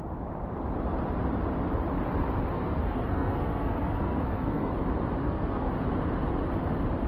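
Water pouring over a weir into a foaming plunge pool close by: a steady, unbroken rush of falling water.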